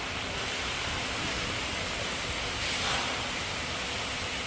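Steady, even rushing noise of a workshop background, with a brief faint swish about two and a half seconds in.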